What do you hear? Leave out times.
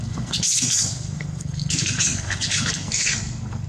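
Macaques screeching in harsh, high-pitched bursts.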